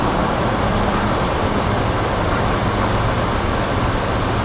St NE, Atlanta, GA, USA - Saturday afternoon in the city
The sound of Atlanta on a Saturday afternoon, as heard from a patio of a condo. The traffic wasn't particularly heavy, but cars are still heard prominently. At certain points, muffled sounds from the condo behind the recorder bleed into the microphones. It was gusty, so subtle wind sounds can also be heard. Minor processing was applied in post.
[Tascam DR-100mkiii, on-board uni mics & windmuff]